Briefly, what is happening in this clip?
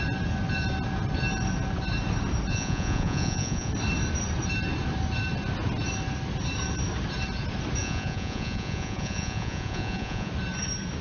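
Freight cars rolling slowly past on the rails.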